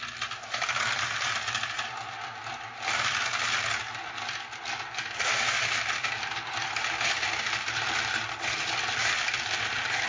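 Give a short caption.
Many glass marbles and plastic balls rolling and clattering around the plastic funnels and tubes of a marble run.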